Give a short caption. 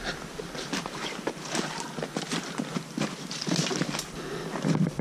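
Footsteps crunching and rustling through dry fallen leaves and twigs in an uneven walking rhythm.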